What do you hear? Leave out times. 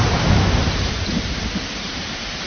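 Rain pouring down and splashing on a wet surface.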